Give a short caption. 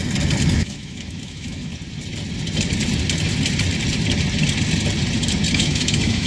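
Ice pellets falling on asphalt roof shingles and a metal gutter: a dense, steady hiss of countless tiny ticks, with a low rumble underneath.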